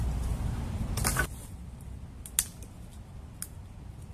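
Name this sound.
twig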